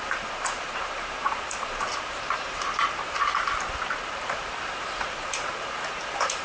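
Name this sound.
clicks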